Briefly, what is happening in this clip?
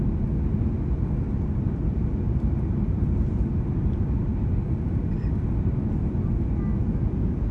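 Steady low rumble of a jet airliner's engines and rushing air, heard inside the passenger cabin on the approach to landing.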